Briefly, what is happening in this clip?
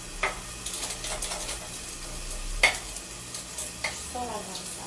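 Chicken sizzling in a frying pan, a steady frying hiss, with a few sharp knocks and clicks of a knife and utensils handled on the counter.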